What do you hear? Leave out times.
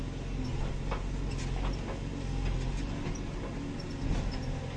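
Backhoe loader's diesel engine running steadily under load while driving over a rough dirt track, heard from inside the cab, with a few brief clunks and rattles from the machine.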